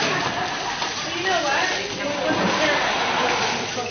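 Cellophane crinkling and rustling as it is handled over foil turkey pans, under the chatter of several people talking in the room.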